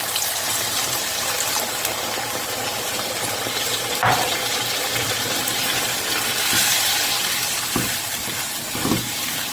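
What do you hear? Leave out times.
Wine and tomato sofrito sizzling in a hot nonstick wok as the wine cooks off, a steady hiss.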